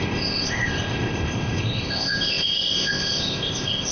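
Forest ambience: several birds chirping and whistling over a steady background hiss, with the busiest calling about halfway through.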